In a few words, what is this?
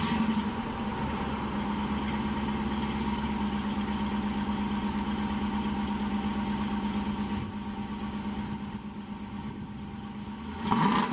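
car exhaust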